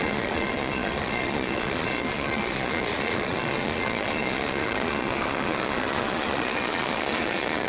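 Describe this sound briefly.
Freight cars of a mixed manifest train (tank cars, boxcars and covered hoppers) rolling past close by at steady speed: a continuous rumble and clatter of steel wheels on the rails, with a faint high squeal from the wheels on the curve.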